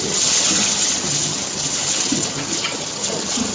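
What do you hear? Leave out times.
Food sizzling on a teppanyaki griddle, a steady hiss with a few sharp clicks of metal utensils.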